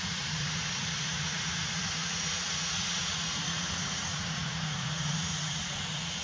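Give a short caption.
Boeing 737-800 jet engines running at taxi power.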